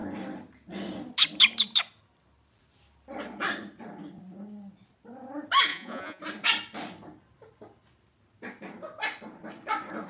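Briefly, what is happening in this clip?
Lhasa Apso puppies play-fighting: continuous rough puppy growling broken by sharp yips and small barks.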